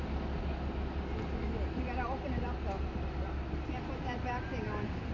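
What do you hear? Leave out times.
Crane truck's engine running with a steady low rumble, faint voices of people talking over it.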